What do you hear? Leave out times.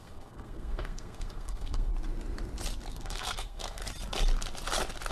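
Foil wrapper of a 2021 Panini Mosaic baseball card pack being torn open and crinkled by hand.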